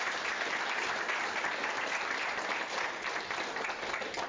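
Audience applauding, the clapping beginning to thin out near the end.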